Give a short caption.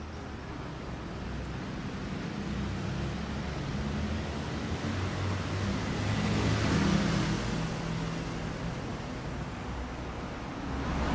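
Road traffic.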